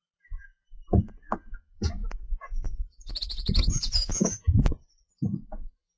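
Irregular knocks and low rumbles, with a bird's fast, high trill lasting about a second, some three seconds in.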